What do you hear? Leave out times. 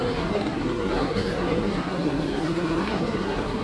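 2011 Gillig Advantage transit bus heard from inside the passenger cabin, pulling away.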